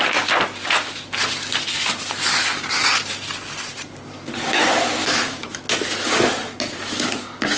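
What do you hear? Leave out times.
Paper rustling and handling noise as a magazine and a printed sheet are moved and laid flat on a table.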